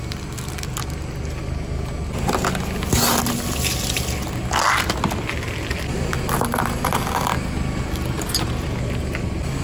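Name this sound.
car tyre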